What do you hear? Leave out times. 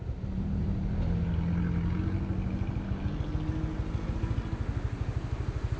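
Honda CB150X motorcycle's single-cylinder engine running under way, a steady low drone mixed with wind rumble on the microphone.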